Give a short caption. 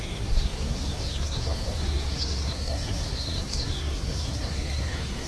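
Many small birds chirping and trilling, short overlapping calls throughout.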